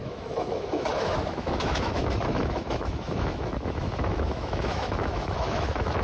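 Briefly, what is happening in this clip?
Mumbai suburban local train running, heard from its open doorway: steady wheel rumble with scattered clicks over the rail joints and a faint whine rising in pitch.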